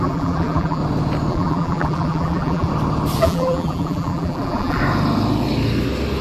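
School bus engine running at a standstill, with a short sharp air-brake hiss about three seconds in. Near the end the engine note changes and gets louder.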